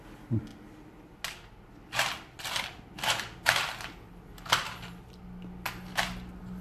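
Small screws and metal fittings clicking and rattling in a plastic compartment organizer box as a gloved hand rummages through them: about a dozen short, sharp, irregular clicks.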